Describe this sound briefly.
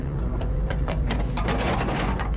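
Excavator engine running steadily, heard from inside the cab.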